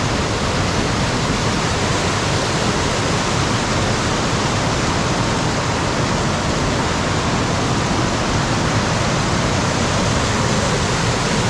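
Tall single-drop waterfall crashing down close by, a steady, unbroken rush of falling water.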